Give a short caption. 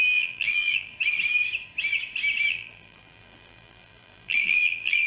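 Two small handheld whistles, one of them a compass whistle, blown together in harmony: three phrases of short rhythmic toots with pauses between, the last ending on one long held note that wavers slightly.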